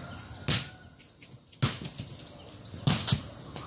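A ball kicked and headed back and forth by barefoot players: three sharp slaps a little over a second apart. A steady high-pitched insect hum runs underneath.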